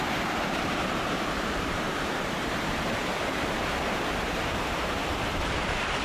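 Sea surf washing onto a beach, with wind rushing over the microphone: a steady wash of noise.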